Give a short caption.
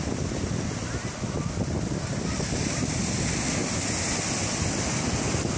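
Ocean surf breaking and washing up the shore in a steady rush, with wind buffeting the microphone.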